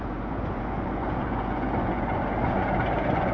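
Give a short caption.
A Class 47 diesel locomotive hauling a freight train past at close range.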